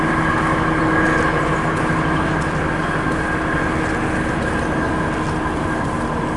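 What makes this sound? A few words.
engine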